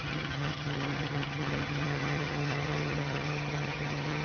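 Countertop blender with a glass jug switched on and running steadily at full speed, its motor puréeing chilled strawberries with strawberry yogurt.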